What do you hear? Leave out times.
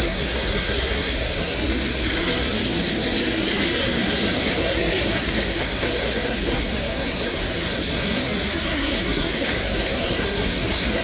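Freight cars of a Norfolk Southern train rolling past steadily, their steel wheels running over the rails with a continuous rumble.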